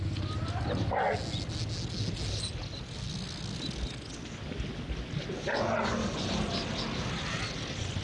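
African elephants calling: two short, loud, rough calls, one about a second in and another about six seconds in, over a low steady hum.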